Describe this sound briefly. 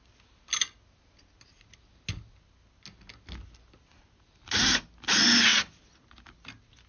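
Cordless drill driving No. 8 screws through an aluminium frame bar into pre-drilled holes.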